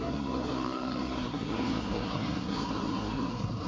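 Yamaha WR250R 250 cc single-cylinder dual-sport engine running at road speed. The engine note falls about half a second in and dips and wavers again around two seconds, as the rider clutches for a seventh gear that the six-speed gearbox doesn't have, then it pulls steadily again.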